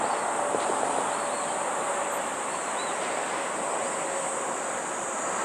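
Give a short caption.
Wind on the microphone and a steady high chirring of insects.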